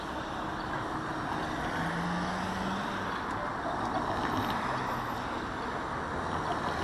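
Street traffic noise: a car driving past at a crossing over the steady rumble of city traffic.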